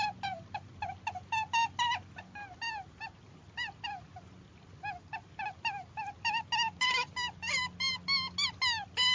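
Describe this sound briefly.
Lure recording for perentie monitor lizards.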